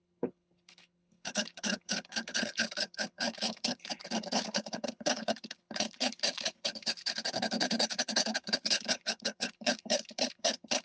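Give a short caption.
A thin metal rod scraping flaky rust off an old steel bayonet scabbard in quick repeated strokes.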